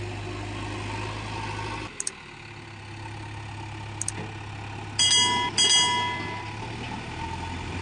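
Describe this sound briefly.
JCB backhoe loader's diesel engine running steadily under working load.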